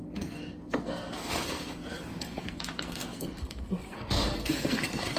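Kitchen handling noises: a few light clicks and knocks over a steady low hum, with one sharp thump about four seconds in, the loudest sound.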